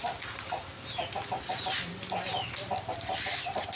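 Chickens clucking in a run of short, repeated notes, several a second, with a few faint higher-pitched falling chirps among them.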